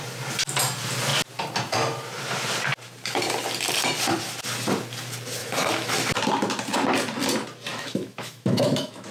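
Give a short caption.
Toiletry bottles and containers clattering and knocking against each other and the counter as they are packed into bags, a busy run of short knocks and rattles.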